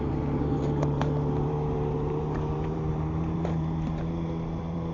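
Outboard motor of a motorboat running steadily at speed across the lake, its even hum slowly fading as the boat moves away.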